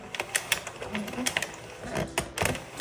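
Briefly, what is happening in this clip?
Light, irregular plastic clicking of a 48-pin circular knitting machine's needles and their latches as they are handled one by one while yarn is cast on around them.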